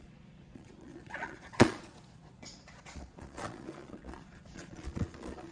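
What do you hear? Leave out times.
Cardboard box being handled and opened by hand: scattered scrapes, taps and rustles of cardboard.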